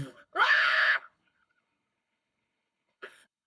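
A woman laughing: a short low chuckle, then a loud, high-pitched squeal of laughter about half a second in that soon stops.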